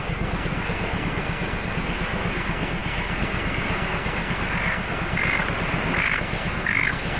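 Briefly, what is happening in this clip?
Steady rush of wind and sea over a low machinery rumble aboard a ship under way.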